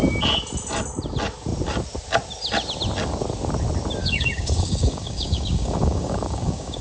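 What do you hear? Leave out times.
A knife chopping fresh dill on a wooden cutting board in a run of quick, sharp taps, with small birds chirping now and then.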